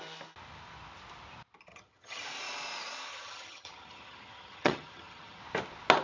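A cordless drill runs briefly, driving screws into plywood, then a few sharp knocks of plywood panels against each other and the workbench.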